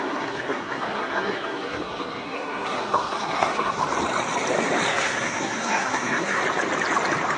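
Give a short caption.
Muddy floodwater flowing fast over a submerged road, a steady rush of water with gurgling.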